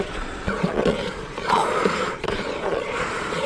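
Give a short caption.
Metal spoon stirring and scooping thick, hot porridge in a ceramic bowl: soft scraping with several sharp clinks of the spoon against the bowl, along with puffs of blowing to cool it.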